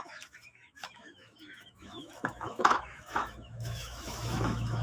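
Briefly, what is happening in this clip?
Handling noise from unpacking a boxed chainsaw kit: plastic wrapping and cardboard rustling, with scattered knocks and clicks.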